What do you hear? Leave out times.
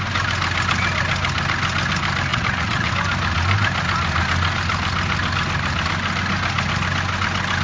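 Crawler bulldozer engine running steadily and hard under load while towing a stuck SUV out of the snow.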